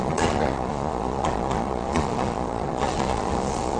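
Light knocks and clinks of kitchen utensils being handled at the stove, a handful of separate strikes, the loudest about half a second in. Under them runs a steady low hum.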